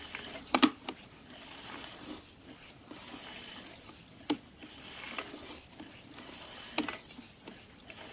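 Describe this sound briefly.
Sewer inspection camera's push cable being reeled back out of the drain line: sharp, irregularly spaced knocks and clacks, about eight of them.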